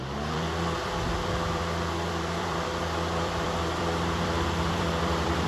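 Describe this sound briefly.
Two 18-inch high-velocity floor fans, an Air King 9218 and a TPI F-18-TE, switched on high.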